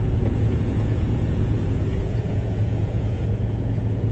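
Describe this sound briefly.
Tractor engine running steadily under load, heard from inside the cab while it pulls a rotary hay rake across the field.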